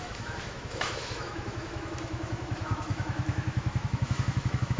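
Motorcycle engine running with a fast, low pulsing beat, growing steadily louder. A sharp click about a second in.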